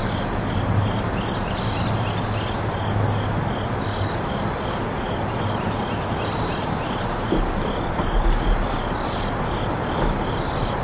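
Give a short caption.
Steady chorus of insects such as crickets: a high, evenly pulsing trill over a constant rushing background noise with a low rumble.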